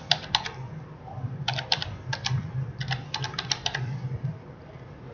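Computer keyboard keys tapped in quick bursts of keystrokes as a string of digits is typed in, three runs of typing with short pauses between, falling quiet over the last second or so.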